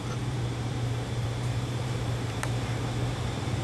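Steady low background hum with a single short, sharp click a little after halfway.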